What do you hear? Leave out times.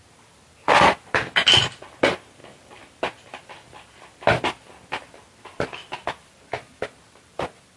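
Homemade cardboard battle tops (Beyblades) clashing as they spin.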